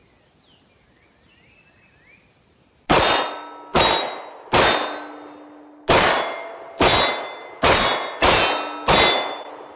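Pistol fired eight times, starting about three seconds in, with a steel target ringing after each shot.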